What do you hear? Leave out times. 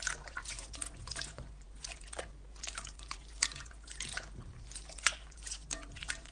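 Hands pressing and stretching clear slime, making many small, irregular sticky clicks and pops over a steady low hum.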